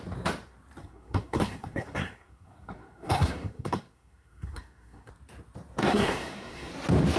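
Plastic water container of an Indesit condenser tumble dryer being pulled out of its drawer: a scraping slide with a sharp knock near the end, which is the loudest sound. Scattered clicks and knocks of handling the dryer's plastic front come first.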